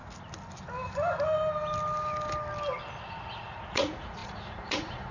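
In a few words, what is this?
rooster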